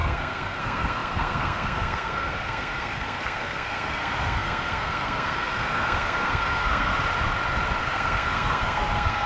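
Riding a Triumph Bonneville T120: wind rushes and buffets over the microphone along with the steady running of the parallel-twin engine. A faint, steady high whine sits above it.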